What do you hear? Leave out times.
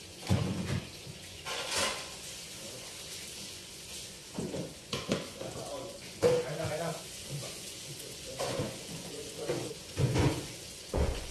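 Food sizzling in a frying pan on a gas burner, with a wooden spatula scraping and knocking against the pan as it is stirred, in irregular strokes.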